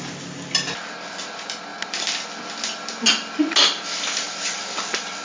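Cutlery and dishes clinking: a handful of separate knocks and clinks, the loudest about three and a half seconds in. A low steady hum stops abruptly about half a second in.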